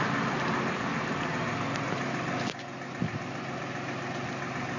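Steady low hum of an idling engine in the background, with a sharp click at the start and a louder one a little past halfway, after which the background is quieter.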